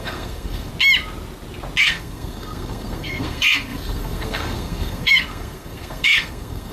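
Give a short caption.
Hooded grebe chick calling.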